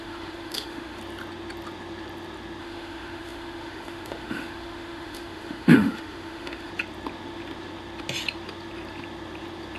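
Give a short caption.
A man chewing and slurping spaghetti pepperoncino, with scattered light clicks of a fork on the plate over a steady low hum.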